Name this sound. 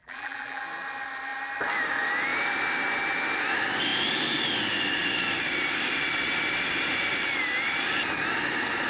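ducted fan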